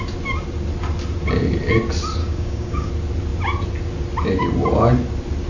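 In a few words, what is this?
whiteboard marker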